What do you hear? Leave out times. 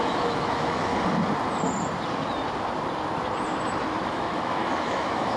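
Class 466 Networker third-rail electric multiple unit accelerating away.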